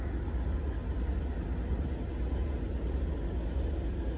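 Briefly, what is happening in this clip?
Freight train rolling past: a loud, steady low rumble of locomotives and railcars.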